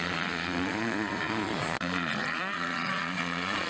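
250 cc motocross bikes racing, engines revving up and down with several overlapping. The sound breaks off for an instant about halfway through and picks straight up again.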